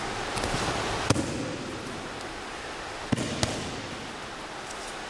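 Bodies and bare feet thudding on a gym mat as an aikido partner is thrown and takes breakfalls, with a rustle of movement throughout. The loudest thump comes about a second in, and two more come close together about three seconds in.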